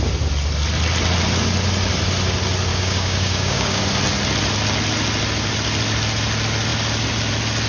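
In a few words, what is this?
aircraft engine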